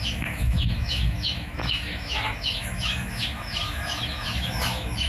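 A bird calling in the background: a steady run of short, high, falling chirps, about three a second. A couple of faint clicks and a soft low bump about a second in.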